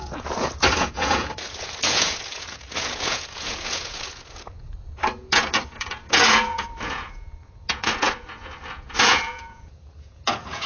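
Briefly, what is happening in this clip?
Metal camping table being assembled by hand: panels and frame parts clack, scrape and clink, some strikes ringing briefly like sheet metal.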